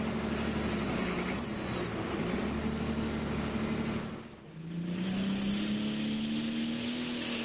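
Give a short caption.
Turbocharged pulling tractor engines under full load. First a Farmall's engine winds down with a falling turbo whistle. After a sudden cut, a John Deere 8110's engine pulls hard with a high turbo whine, its note sinking as the sled load builds.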